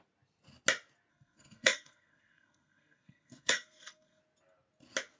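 Kitchen knife slicing a raw peeled potato into thin rounds, the blade knocking on the cutting board with each cut: four sharp knocks at uneven intervals of one to two seconds.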